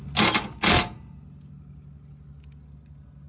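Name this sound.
cordless drill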